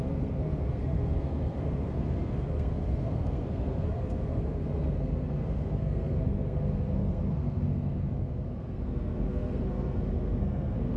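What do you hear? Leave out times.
Steady engine hum and road rumble of a vehicle driving along at an even speed, heard from inside the vehicle.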